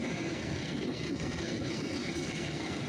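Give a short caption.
Passenger train coaches of the Pangrango service rolling past close by: a steady rumble of steel wheels on the rails with irregular clatter.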